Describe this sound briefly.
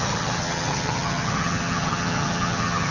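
Steady low mechanical hum of a running machine, unchanging throughout, with no distinct tool or parts noises standing out.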